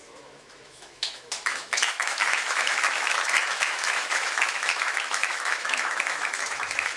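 Audience applauding: a few scattered claps about a second in, quickly swelling into steady, dense applause from a large crowd.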